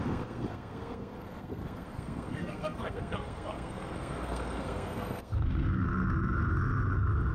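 Street traffic noise and a man's voice, played back from a video over a hall's loudspeakers. About five seconds in, a louder rumbling noise cuts in and holds until near the end.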